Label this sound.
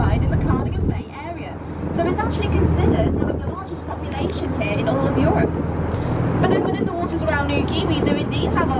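boat engine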